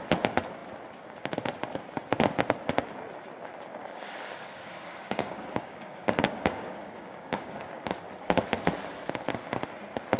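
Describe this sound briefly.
Fireworks display: clusters of sharp bangs and cracks from exploding aerial shells, coming in irregular bursts over a steady background hiss.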